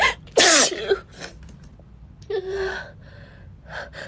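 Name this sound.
sneeze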